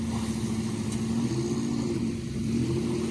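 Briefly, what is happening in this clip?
Pickup truck engines revving up and down in repeated rising sweeps as the trucks strain in deep mud during a tow-strap recovery.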